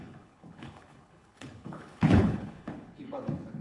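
A man falling onto a wooden floor: one heavy thud about two seconds in, followed by a few lighter knocks as he settles.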